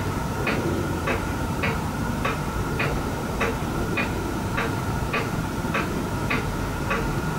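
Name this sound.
ticking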